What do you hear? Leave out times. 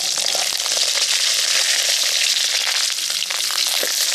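Banana-leaf parcel of stingray frying in hot oil in an open metal wok, a steady sizzle full of fine crackles.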